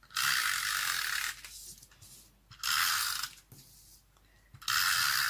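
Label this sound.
tape runner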